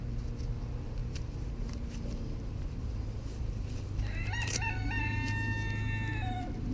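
A rooster crowing once about halfway through: a single call of roughly two and a half seconds, rising in at the start, held on one note, and falling away at the end.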